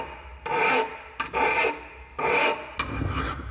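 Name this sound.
file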